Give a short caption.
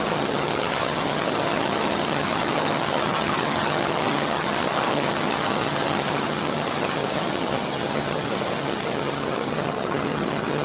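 Steady, loud rush of wind over an FPV quadcopter's onboard camera as it dives from altitude with little throttle.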